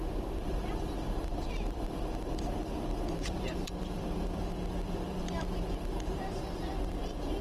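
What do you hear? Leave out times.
Steady road and engine noise heard from inside a moving vehicle's cabin: a continuous low rumble with a droning hum that shifts pitch a few times, and scattered light clicks and rattles.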